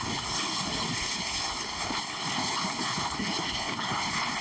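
Several people tramping and shuffling through dry grass while carrying a heavy sedated lion on a tarp: irregular footfalls with rustling of grass and tarp.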